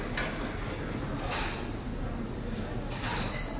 Aarau, Altstadt, Schweiz - Rathausgasse
Street atmosphere in the pedestrian zone of the old part of Aarau, mainly people in restaurants on the street, note the specific echo of the sound that is produced by the specific roofs of the city
Aarau, Switzerland